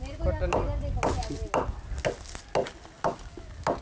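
Regular sharp knocks on a wooden plank, about two a second, as Manila tamarind pods are struck and split open on it.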